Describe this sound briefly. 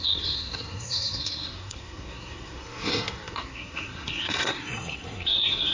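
Songbirds singing: repeated high chirps and short trilled phrases over a steady outdoor background.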